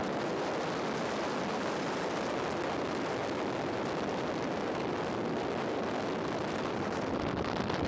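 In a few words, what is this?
wind noise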